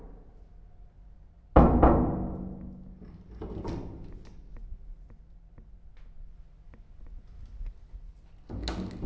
Sound effects > Objects / House appliances
Bomb shelter door closing
In the basement of our apartment building, there is a bomb shelter with heavy metal doors, kind of like submarine doors. This is the sound of it closing.
shelter, doors, opening, door, metal, heavy, closing